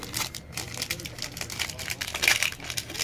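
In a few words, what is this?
foil wrapper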